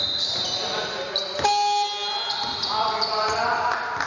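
A basketball bouncing on a hardwood court in a large, mostly empty arena, with players' voices. About one and a half seconds in there is a sharp knock, followed by a brief steady buzzing tone.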